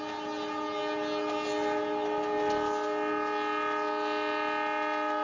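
Metre-gauge diesel locomotive's horn held in one long, steady blast, growing louder as the train approaches.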